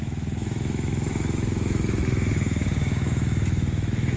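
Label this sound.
vehicle engine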